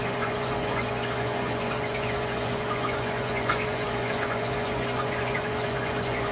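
Water trickling and dripping into a turtle tank: many small, irregular droplet plinks over a steady low hum.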